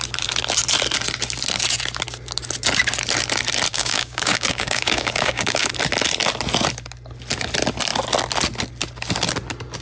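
Foil wrapper of a 2021-22 Panini Donruss basketball card pack crinkling and tearing open by hand, a dense, rapid crackle for about seven seconds, then fainter rustling near the end.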